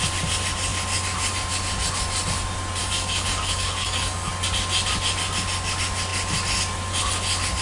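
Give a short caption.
Fine-grade nail file (emery board) rubbing over a pencil's graphite lead, sharpening it to a tapered point: a dry, scratchy sanding sound of rapid repeated strokes, stopping briefly a few times.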